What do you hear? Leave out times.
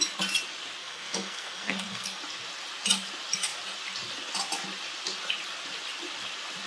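Sliced duck sizzling steadily in a frying pan, with a few sharp clicks of chopsticks against bowls and dishes and some chewing.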